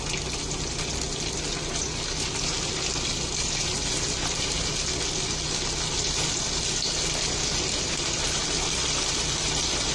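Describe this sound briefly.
Sabudana (sago) vadas deep-frying in hot oil in a frying pan, sizzling steadily with fine crackles.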